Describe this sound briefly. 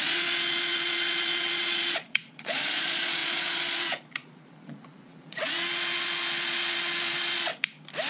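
Cordless drill spinning a small brush in the threaded bolt holes of an engine block, cleaning grease out of them after an acetone soak.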